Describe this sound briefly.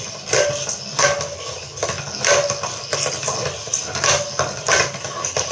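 Wriggling motorised tail-ball toy thrashing inside a ceramic donabe pot.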